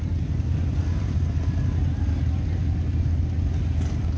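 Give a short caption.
Harley-Davidson V-Rod's V-twin through a Vance & Hines exhaust running steadily at low revs in slow traffic, mixed with the engines of the motorcycles around it. A low, even engine sound with no revving.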